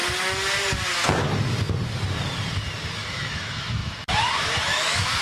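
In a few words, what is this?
missile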